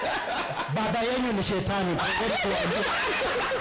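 Men laughing and chuckling loudly into handheld microphones, mixed with snatches of speech.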